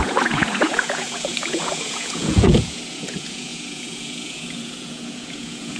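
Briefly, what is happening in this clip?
Small knocks and clunks of gear being handled against a Pelican fishing kayak's hull.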